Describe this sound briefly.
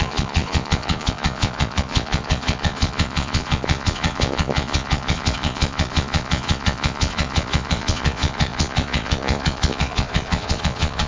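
GM 1-71 single-cylinder two-stroke diesel engine idling, with a steady, even beat of firing pulses.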